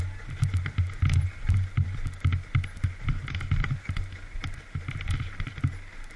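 Dirt bike engine running at low revs in uneven pulses while the bike rolls over a bumpy trail, with frequent sharp rattles and knocks from the bike over the rough ground.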